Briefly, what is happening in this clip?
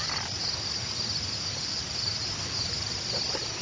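A chorus of insects in a lakeside summer ambience.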